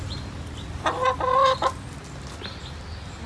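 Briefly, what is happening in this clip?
Backyard hens clucking.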